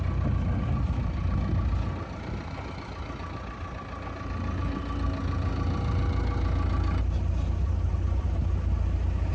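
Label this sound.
diesel engine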